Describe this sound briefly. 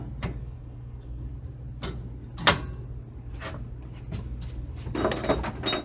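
Metal parts being handled as an 80cc engine's clutch and chain sprocket are test-fitted to a mini bike frame.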